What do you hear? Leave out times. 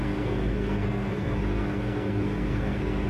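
Front-loading washing machine running: a steady motor hum with a few even tones over a low rumble from the turning drum.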